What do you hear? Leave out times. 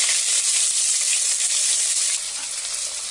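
Chopped onions sizzling as they fry in hot oil with whole spices in a kadai.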